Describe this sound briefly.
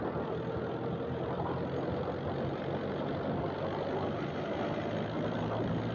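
Mahindra tractor's diesel engine running steadily under way on the road, heard close up from the driver's seat.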